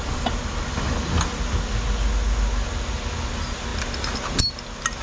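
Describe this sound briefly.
Small metal clicks and clinks, scattered and irregular, as a throttle cable and bracket are fitted by hand to a Holley carburetor's throttle linkage. A few low thuds of handling come through over a steady low hum.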